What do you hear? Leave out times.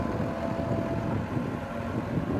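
Massey Ferguson 385 tractor's four-cylinder diesel engine running steadily while it powers the rear backhoe digging sandy soil, its level wavering as the hydraulics work.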